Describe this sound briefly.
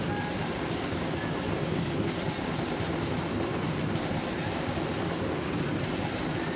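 Open-top freight wagons rolling past close by at speed: a steady, loud rumble of wheels on rail with clickety-clack over the rail joints and a few brief, faint wheel squeals.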